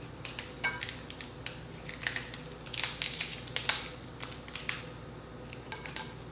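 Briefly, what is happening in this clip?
Mukbang eating sounds: chopsticks tapping on a plate and a wooden rice bowl amid chewing.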